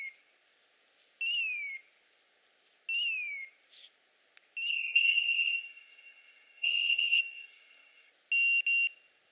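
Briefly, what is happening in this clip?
Dog-training beeper collar giving its point signal.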